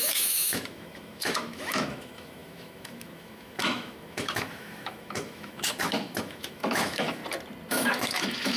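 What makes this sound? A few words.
sewing machine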